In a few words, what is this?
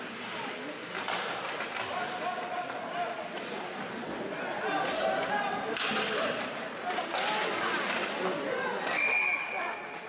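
hockey game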